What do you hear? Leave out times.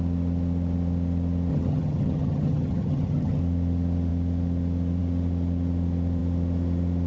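Mooney M20J's four-cylinder Lycoming IO-360 engine and propeller droning steadily in cruise flight, heard inside the cabin: an even, low hum that holds the same pitch throughout.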